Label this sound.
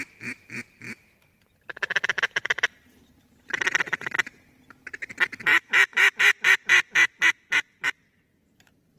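duck call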